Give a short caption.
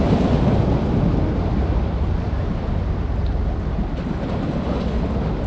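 Wind buffeting the microphone over the wash of sea waves, the surf noise swelling up a few times.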